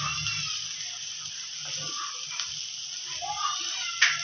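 Fish and potato mixture sizzling low in a non-stick kadai, with a wooden spatula knocking against the pan twice near the end.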